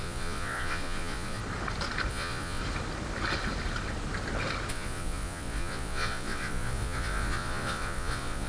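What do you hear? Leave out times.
Water rushing and splashing along a small sailboat's hull while sailing, with wind on the microphone as a low rumble.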